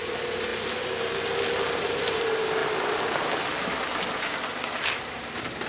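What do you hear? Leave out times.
Pickup truck pulling in on a gravel driveway and stopping.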